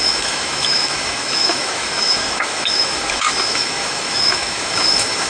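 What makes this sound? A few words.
insect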